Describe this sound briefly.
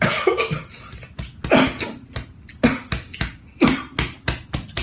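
A man coughing after choking on watermelon.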